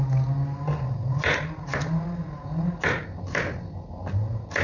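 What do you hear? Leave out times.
Kitchen knife cutting shallots, garlic and fresh turmeric on a plastic cutting board.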